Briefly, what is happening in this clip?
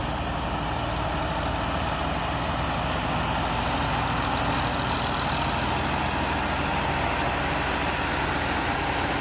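Diesel farm tractor engines running steadily under load while pulling heavily loaded sugarcane trolleys.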